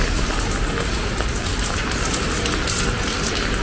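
Steady rain falling, with many separate drops ticking close by over a low steady rumble.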